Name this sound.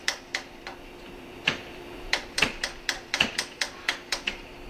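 train coupler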